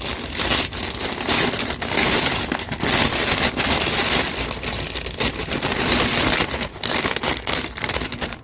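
Clear plastic packaging bag crinkling and crackling in a dense run of sharp rustles as a plush doll is worked out of it. The loudest crackle comes about one and a half seconds in.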